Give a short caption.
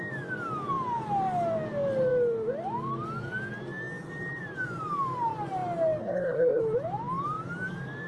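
Police car siren wailing: each cycle climbs quickly.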